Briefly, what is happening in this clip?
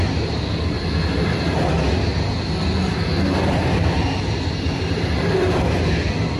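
Coal hopper wagons of a freight train rolling past close by: a steady, continuous rumble of steel wheels on the rails.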